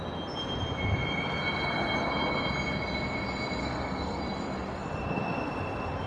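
Steel railcar wheels squealing in a rail yard: several long, high-pitched squeals at different pitches that overlap and come and go, over a steady rumble, typical of freight cars rolling through a classification yard's retarders.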